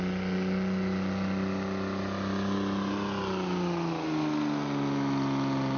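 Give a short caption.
A Cummins-powered Ram diesel pickup's 6.7-litre turbo inline-six running flat out under heavy load as it drags a pulling sled. Its note is loud and held steady.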